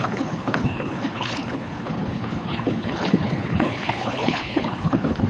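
Water slapping and splashing against a kayak hull as it is paddled, with the paddle dipping and dripping in many small splashes, and wind on the microphone.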